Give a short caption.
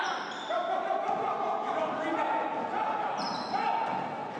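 Basketball game in a gym: the ball bouncing on the hardwood floor, with players and spectators calling out, none of the words clear, echoing in the large hall.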